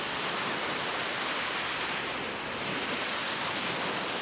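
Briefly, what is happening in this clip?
Small lake waves washing up onto a sandy shore.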